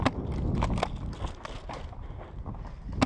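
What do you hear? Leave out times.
Footsteps crunching on dry dirt as a player runs, with a low rumble of wind and handling on the helmet camera. Over them, a run of sharp cracks from airsoft gunfire.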